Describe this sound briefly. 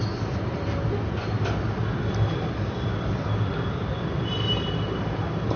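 Steady low rumble of background noise.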